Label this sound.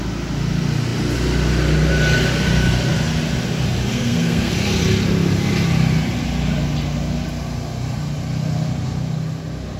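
vehicle engine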